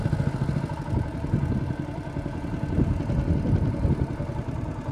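Small riverboat's engine running steadily, with a fast, even chugging beat.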